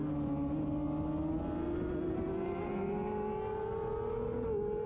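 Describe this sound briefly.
Racing sport bike's engine running hard on track. Its pitch climbs and falls as it accelerates and slows, with several sudden steps in pitch at the gear changes.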